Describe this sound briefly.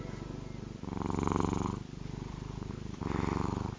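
Domestic cat purring steadily up close.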